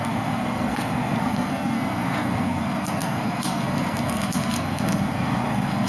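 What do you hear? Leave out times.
Kitten eating dry kibble from a plastic bowl: irregular sharp crunches and clicks of the kibble, a few louder than the rest, over a steady background hiss.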